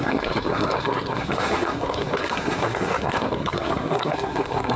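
Pieces of mutton frying in hot oil in a large wok, a steady sizzle with scattered small crackles and pops, as ground coriander and cumin are sprinkled in.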